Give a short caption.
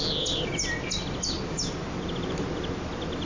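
Birds singing over a steady outdoor background.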